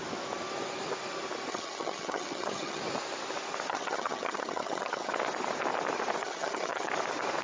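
A car driving on city streets: steady road and traffic noise, with dense, irregular crackling clicks starting about three and a half seconds in.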